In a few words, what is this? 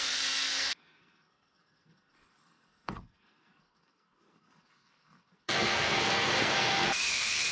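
drill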